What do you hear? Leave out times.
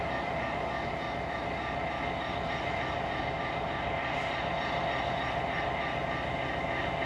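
Diesel locomotive hauling a train of ore wagons slowly past, a steady low rumble from the engine and rolling wheels with several high, slightly gliding whining tones over it.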